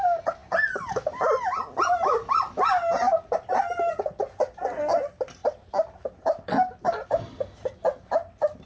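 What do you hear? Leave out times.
Bernese mountain dog puppies whimpering and yipping: many short, high cries that slide up and down in pitch, coming in flurries with brief lulls between them.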